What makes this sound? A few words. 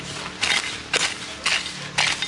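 hoe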